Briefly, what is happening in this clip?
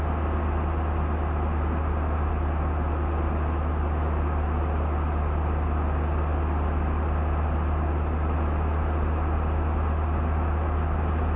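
Car driving at a steady pace: a constant low drone of engine and road noise with an even tyre hiss over it.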